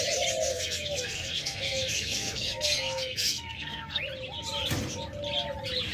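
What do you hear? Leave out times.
A room of caged budgerigars chattering and chirping continuously, with lower cooing underneath from doves.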